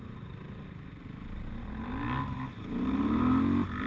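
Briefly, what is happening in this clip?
KTM dirt bike engine running along a trail.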